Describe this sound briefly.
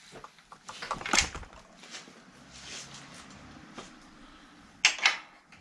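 Irregular metal clinks, clicks and knocks of hand tools and bicycle parts as a rear wheel is seated in the frame and its axle fastened.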